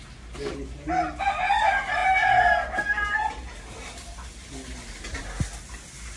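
A rooster crowing once, a single long wavering call of about two and a half seconds starting about half a second in.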